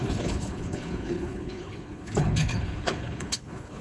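Hydraulic injection molding machine running, with a steady low hum. A louder low clunk comes about two and a half seconds in, followed by a few sharp clicks.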